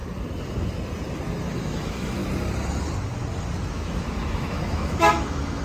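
Coach bus engine idling at the kerb, with traffic passing on a wet road. About four and a half seconds in there is one short horn toot.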